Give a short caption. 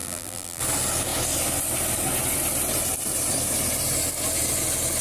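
Tractor engine running steadily, driving a corn thresher as ears of corn are fed into it: a constant mechanical din with a broad hiss and a few short knocks.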